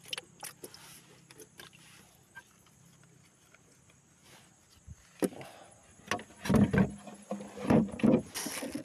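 Handling knocks and clicks in a small canoe: light taps at first, then several heavier thumps against the hull in the second half.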